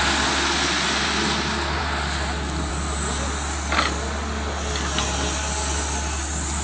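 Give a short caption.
Tata Hitachi tracked excavator's diesel engine running steadily while it digs and lifts soil.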